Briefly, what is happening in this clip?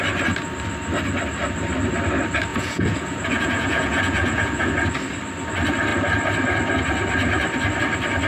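Felt-tip marker scratching back and forth on paper while colouring, in runs of quick strokes.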